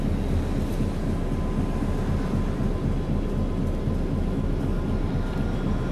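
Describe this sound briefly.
Running sound of an Isuzu KC-LV380N one-step city bus under way, heard from inside the cabin: a steady diesel engine drone with road noise.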